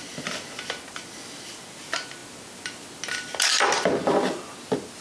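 Plastic and metal clicks and scrapes as an angle grinder's gear head and armature are worked out of the motor housing, with a louder burst of knocks and clatter about three and a half seconds in.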